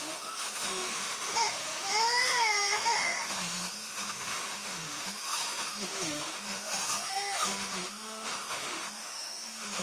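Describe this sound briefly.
Stick blender motor running in a thick butter-and-sugar mixture, its pitch repeatedly dipping and recovering under load.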